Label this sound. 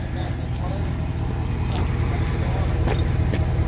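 wind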